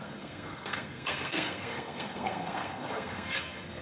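Five or so light clicks and taps of a plastic protractor being handled and checked, the loudest pair about one and a half seconds in.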